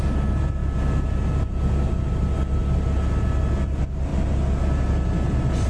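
Helicopter cabin noise in flight: a loud, steady drone from the engine and rotor, with constant whining tones above it.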